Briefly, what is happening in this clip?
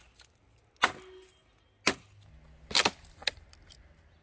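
Dry wood being struck.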